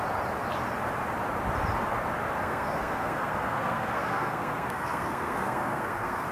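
Steady outdoor ambience: an even, low rush of background noise, with a few faint high chirps now and then.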